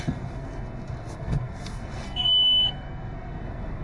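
A single short, steady high-pitched beep about two and a half seconds in, lasting about half a second, as reverse gear is selected and the reverse camera comes on. Under it, the low steady hum of the idling car heard from inside the cabin, with a few faint clicks.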